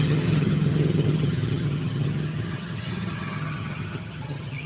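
A motorcycle engine going by, loudest about half a second in and then fading steadily away.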